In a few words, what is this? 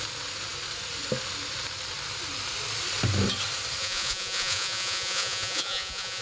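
wok stir-fry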